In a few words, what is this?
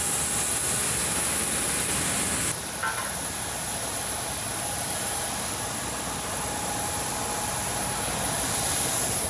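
vehicle interior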